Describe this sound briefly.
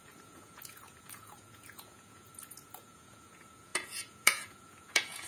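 Close-up chewing and mouth sounds of someone eating pasta, with scattered short clicks and scrapes of a metal spoon against a plate, coming thicker in the later part.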